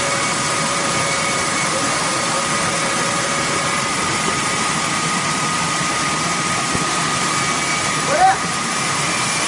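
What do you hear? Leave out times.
Machinery running steadily: a loud, even rushing noise with a few steady whining tones, broken by a handful of short knocks.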